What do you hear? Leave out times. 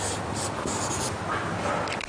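Marker pen writing on a whiteboard: a few short scratchy strokes and light taps.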